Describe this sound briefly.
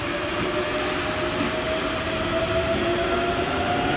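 Ichibata Electric Railway 1000 series electric train pulling away from a station: its drive whines, rising slowly in pitch and getting louder as it accelerates.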